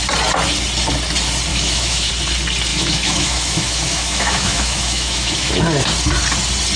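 Baby Virginia opossum chewing a slice of fruit: wet, crackly smacking and clicking, with one sharp click about half a second in. A short burst of a voice near the end.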